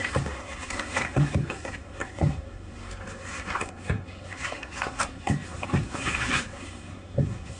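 Irregular light clicks and knocks of a metal spoon against a glass mixing bowl and a drinking glass, with the rustle of a piping bag being filled with guacamole and folded shut.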